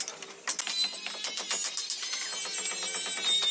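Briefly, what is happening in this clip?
Rapid clicking, tapping and clatter of steel scaffold tubes and wooden planks being handled and knocked into place while setting up formwork for a concrete floor. Voices come through at times.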